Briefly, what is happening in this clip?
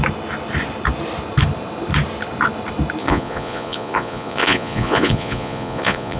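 Irregular sharp plastic clicks and snaps from an iPod Color's case as its white plastic front and metal back are pried apart by hand, the retaining clips letting go.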